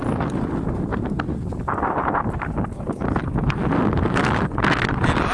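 Wind buffeting a phone's microphone: a loud, steady rumbling roar, with a few short clicks over it.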